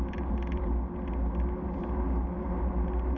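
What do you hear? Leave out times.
Wind and road noise picked up by a camera mounted on a moving bicycle: a steady low rumble from the tyres on asphalt and the wind, with frequent small rattles and clicks from the mount.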